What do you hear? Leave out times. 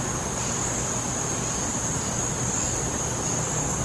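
Steady high-pitched chirring of night insects, crickets.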